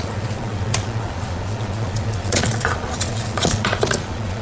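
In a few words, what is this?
plant trimming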